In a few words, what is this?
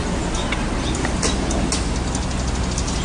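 bird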